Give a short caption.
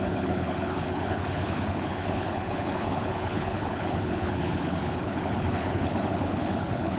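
Tracked rice combine harvester running steadily while cutting and threshing rice: a loud, even engine and machinery drone with a constant low hum.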